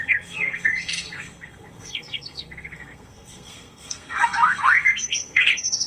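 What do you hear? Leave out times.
White-rumped shama calls: harsh chattering and chirps with a high, falling whistle.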